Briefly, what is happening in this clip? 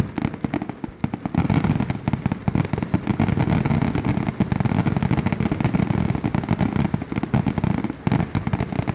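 Aerial firework shells bursting.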